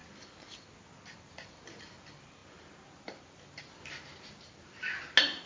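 Light, irregular clicks of a metal fork and spoon against a stainless steel bowl as a cookie is turned in melted dark chocolate, with a sharper clink near the end.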